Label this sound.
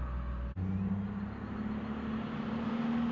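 sports car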